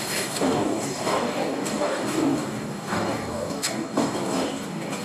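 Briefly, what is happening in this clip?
Spoon and fork clinking and scraping against a ceramic plate and soup bowl while eating.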